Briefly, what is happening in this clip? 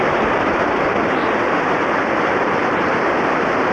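Whitewater rapids rushing steadily: a continuous, even noise of churning water that holds at the same level throughout.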